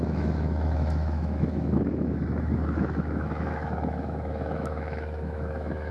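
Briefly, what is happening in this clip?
Single-engine Cessna light aircraft taking off, its piston engine and propeller at takeoff power in a steady drone.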